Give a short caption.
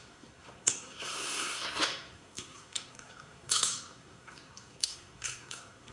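Close-up eating sounds from a Cajun seafood boil: sucking and lip smacks on sauce-covered crab legs and fingers.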